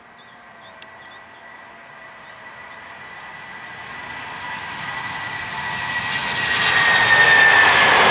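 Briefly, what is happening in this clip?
Boeing 757-300 jet airliner taking off on a wet runway.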